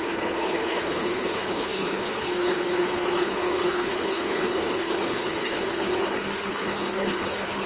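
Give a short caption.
MendelMax 3D printer's stepper motors whining as the Budaschnozzle hot end prints ABS at a reduced speed, the hum stepping between a few steady pitches as the head changes moves, over a steady background hiss.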